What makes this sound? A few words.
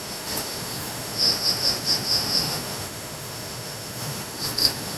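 cricket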